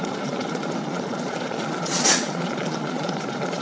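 A pot of curry simmering on the stove, giving a steady bubbling hiss. About two seconds in there is one brief, louder hiss.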